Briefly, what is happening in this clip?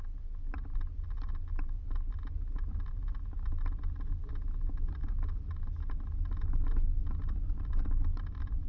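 Suzuki Jimny driving on a rough dirt road: a steady low rumble with frequent small rattles and knocks from the bumpy surface.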